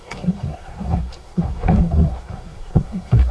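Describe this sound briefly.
Handling noise on a small fishing boat: knocks and heavy thumps, with a run of rapid sharp clicks as a small fish is swung aboard on a line.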